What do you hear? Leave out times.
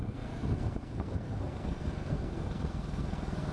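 KTM 690 SMC single-cylinder motorcycle engine running.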